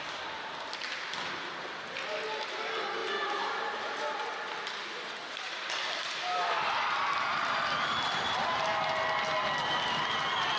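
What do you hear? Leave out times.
Ice hockey game in an arena: puck and stick knocks over the murmur of spectators.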